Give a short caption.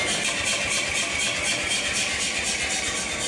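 Power hammer running and striking a red-hot steel block in rapid, evenly repeated blows over the machine's steady running noise, while the body of an axe head is forged.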